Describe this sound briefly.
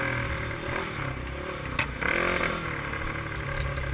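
Honda XR200 dirt bike's single-cylinder four-stroke engine ridden hard, revving up and falling back again and again through the gears. A few sharp knocks cut through the engine sound.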